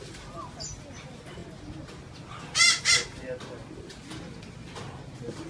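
Parrot giving two loud, harsh squawks in quick succession about two and a half seconds in, over quieter background chatter.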